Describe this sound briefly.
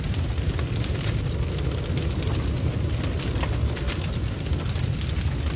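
Burning wood fire: a steady low rumble of the blaze with frequent sharp crackles and spitting pops from the burning wood.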